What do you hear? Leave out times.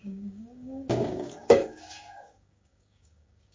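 Scattered clicks and knocks in a stainless-steel sink as aloe vera leaves are handled.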